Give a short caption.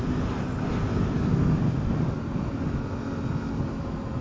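Adventure motorcycle engine running at a steady cruise on a gravel road, over the rumble of wind and tyres on gravel.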